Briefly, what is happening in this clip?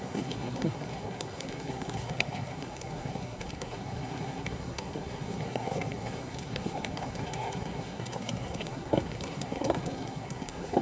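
Underwater reef ambience heard through a camera's waterproof housing.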